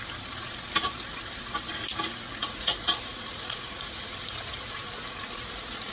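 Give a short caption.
Gram-flour pakoras frying in hot oil in a pan: a steady sizzle, broken now and then by sharp clicks and pops, a few of them in quick clusters.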